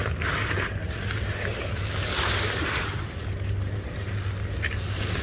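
Dry, frost-killed sweet potato vines and leaves rustling and crackling as they are handled and pulled by hand, with a few small snaps; the rustling swells loudest about halfway through.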